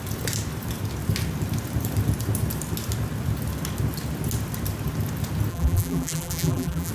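Wood logs burning on a fireplace grate, crackling and popping at scattered moments over a low steady rumble, with a small cluster of pops near the end.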